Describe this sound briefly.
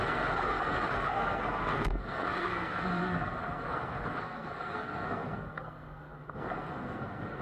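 Motorcycle riding at highway speed: steady wind rush and engine noise.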